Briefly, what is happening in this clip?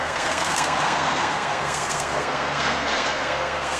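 Steady low hum of distant engine noise, with slowly drifting low tones.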